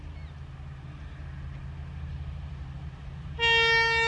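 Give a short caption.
EMD diesel locomotive approaching and passing at speed, its engine drone and wheel-on-rail noise growing steadily louder. It sounds two long horn blasts.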